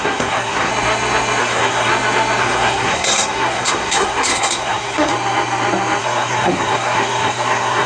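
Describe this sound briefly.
Electric meat grinder running.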